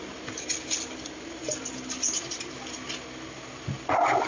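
Cabbage leaves being pushed and packed into a glass food-processor bowl around the plastic blade shaft: soft rustling with light clicks against the glass, and a short louder rustle about four seconds in.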